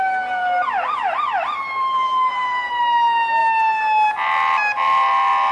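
Emergency vehicle siren on an ambulance, its slow wail gliding down in pitch, switching about a second in to a few quick warbling yelps, then back to the wail. About four and five seconds in, a horn sounds twice over it.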